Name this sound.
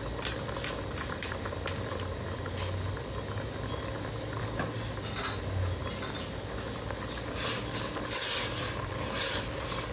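ladle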